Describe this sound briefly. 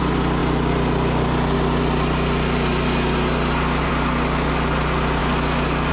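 The Kohler Command PRO engine of a Woodland Mills portable band sawmill running steadily while the band blade cuts lengthwise through a log.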